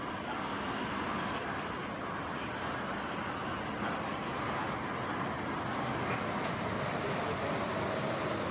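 New Shuttle 1050-series rubber-tyred guideway train running in alongside the platform: a steady rolling rumble that grows slightly louder. Over the last few seconds a motor whine falls in pitch as the train slows.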